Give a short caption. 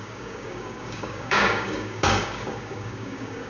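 Iron tawa clanking against the gas stove's metal pan support as it is held upside down over the flame and turned to roast the top of a naan.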